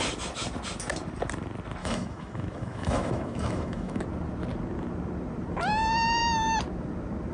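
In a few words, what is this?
kitten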